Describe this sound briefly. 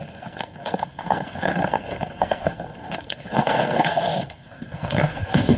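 Hands undoing plastic ties threaded through a cardboard doll-box insert: cardboard and plastic rustling and scraping.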